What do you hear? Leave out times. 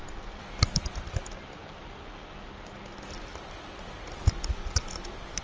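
Typing on a computer keyboard: a few scattered key clicks.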